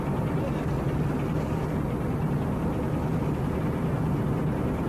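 Steady low mechanical drone of a ship's running machinery: an even hum over a low rumble.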